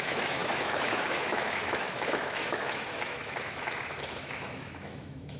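Audience applauding for award winners. The clapping starts at once and dies away near the end.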